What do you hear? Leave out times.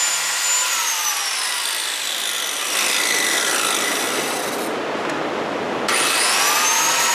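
Biscuit joiner working oak boards.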